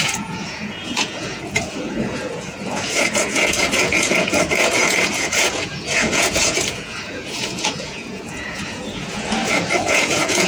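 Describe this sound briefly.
Snakehead fish being cut into steaks on an upright boti blade: rasping, sawing strokes as the fish is pressed and drawn through the blade. The strokes come in three spells with quieter pauses between, and there are a couple of sharp clicks.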